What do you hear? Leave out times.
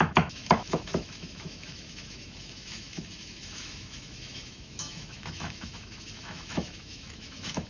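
Kitchen food-prep sounds: several short bursts of quick knocks from utensils on a board or pan.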